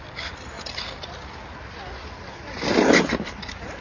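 Ice skate blades scraping and gliding over rough natural ice, with a steady haze of outdoor noise and a brief loud burst about three seconds in.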